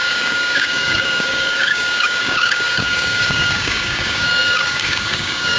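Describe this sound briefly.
A backpack being handled.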